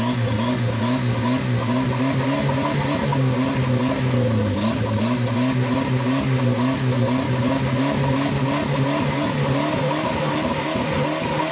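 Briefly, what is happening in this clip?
Turbocharged Honda Civic 1.4 SOHC four-cylinder running on its first start-up after the turbo build.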